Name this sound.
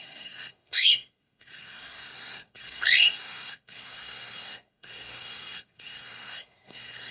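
cockatiel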